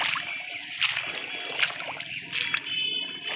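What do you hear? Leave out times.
Someone walking through a wet rice paddy: irregular sloshing, splashing steps.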